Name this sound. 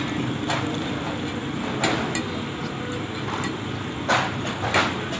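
spatula on griddle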